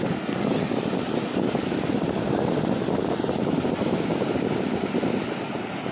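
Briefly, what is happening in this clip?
Small waves breaking and washing up a sandy beach.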